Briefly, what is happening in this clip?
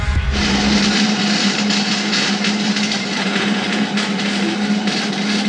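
Wire-feed (MIG) welder arc crackling and sputtering steadily over a low hum.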